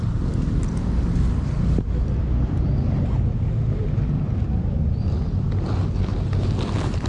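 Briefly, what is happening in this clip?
Motorcycle engine running while riding, with wind noise on the microphone.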